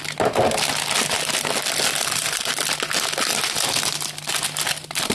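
Plastic packaging crinkling and rustling as a plastic model kit's runner (sprue) is handled and taken out. The crackling is irregular and busy, and it dies down about a second before the end.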